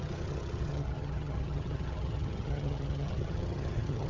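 Skar ZVX 18-inch subwoofer in a ported box tuned to 35 Hz playing very loud, deep bass through the closed truck cab. It eases off a little about a second in and comes back full about three seconds in.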